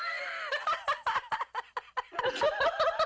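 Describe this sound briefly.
Women laughing heartily.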